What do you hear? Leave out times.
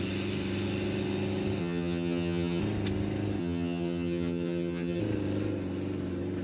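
Engine of a Frazier self-propelled crop sprayer running steadily under way.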